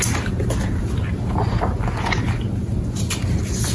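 Paper pages of a catalog being turned by hand: faint rustles and a few short flicks, one sharper just after the start, over low room hum.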